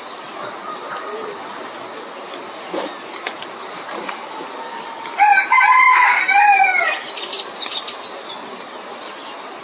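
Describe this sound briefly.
Steady high-pitched insect chorus.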